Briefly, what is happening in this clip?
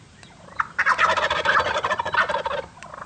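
Wild turkeys calling: a fast run of about a dozen loud notes.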